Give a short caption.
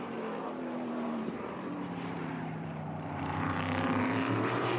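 Sprint car's Corvette LS3-based V8 running hard laps.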